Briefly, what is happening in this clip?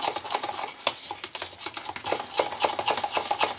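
A spoon beating pancake batter in a plastic measuring jug: quick, continuous clicking and tapping as the spoon knocks and scrapes round the sides of the jug.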